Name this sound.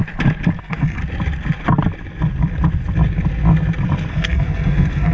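longboard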